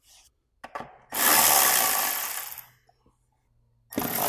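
Handheld power tool run in two short bursts of about a second and a half each, with a couple of clicks before the first, backing out the bolts that hold the wheel-well shroud.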